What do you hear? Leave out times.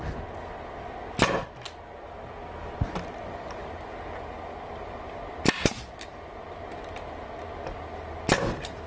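Pneumatic brad nailer firing brads into painted wood boards.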